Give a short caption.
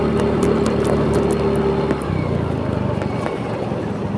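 Motor scooter's small engine running steadily under way, heard from the rider's seat along with road and wind noise.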